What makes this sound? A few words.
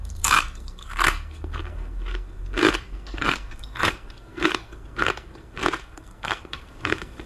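rice cracker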